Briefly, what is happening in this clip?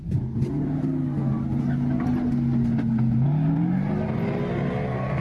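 GAZ-66 truck's engine working hard through deep mud and slush.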